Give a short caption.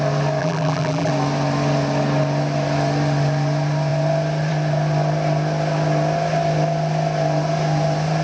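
Dodge Ram pickup's Cummins turbodiesel held at steady high revs under full load, dragging a weight-transfer pulling sled down the track. The engine note stays steady and does not change pitch.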